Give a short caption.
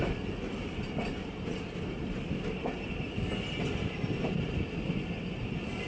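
Passenger train pulling out of the station, heard from an open coach doorway: steady wheel and running noise, with scattered clicks as the wheels cross rail joints and points.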